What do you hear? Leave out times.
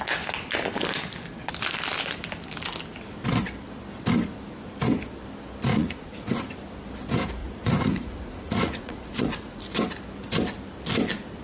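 Kitchen food preparation: a wrapper crinkling.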